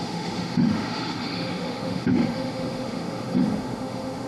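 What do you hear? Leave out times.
Distant aerial firework shells bursting.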